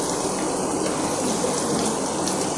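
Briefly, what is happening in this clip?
Breadcrumb-coated potato balls deep-frying in hot oil in a pan, a steady sizzle of bubbling oil.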